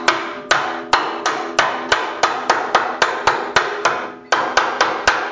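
Rubber mallet striking a tubular steel upper control arm to drive it down over its frame studs, in a steady run of about three hits a second. A faint low ring from the steel hangs between the blows.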